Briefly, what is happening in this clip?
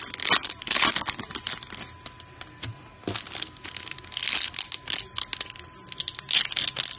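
Plastic wrapper of a Panini Prizm basketball card pack being torn open and crinkled by hand, in several spells of crackling separated by short pauses.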